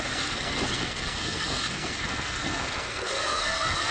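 CZEM Drill One electric dirt bike ridden along a rough dirt trail: a steady, noisy rumble of tyres and chassis over the ground. A faint whine from the electric motor comes in a little after three seconds in.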